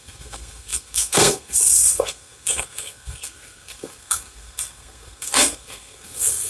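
Scissors cutting the packing tape on a cardboard box: faint scattered snips and scrapes, with two sharper clicks, about one and a half seconds in and again past the middle.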